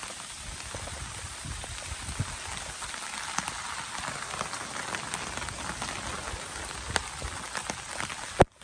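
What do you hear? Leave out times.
Steady rain falling on trees and foliage.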